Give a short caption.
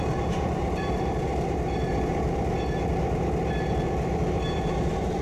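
Steam locomotive venting steam with a loud, steady hiss over a low steady hum.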